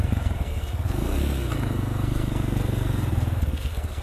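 Honda CRF125 dirt bike's small four-stroke single-cylinder engine ridden at low speed, with a brief rev that rises and falls about a second in, then running steadily and easing off near the end.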